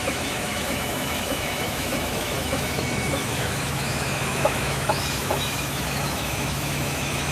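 Vertical band sawmill running and sawing a slab off a log: a steady mechanical noise with a low hum that sets in about two and a half seconds in, and three sharp knocks near the middle.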